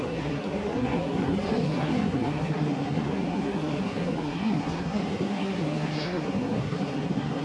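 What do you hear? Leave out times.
Engine of a Tom Sawyer Island raft running steadily under way, with a low hum and water churning in its wake.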